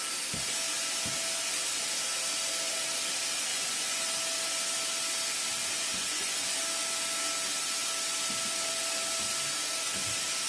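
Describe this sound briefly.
A few knocks and clatters.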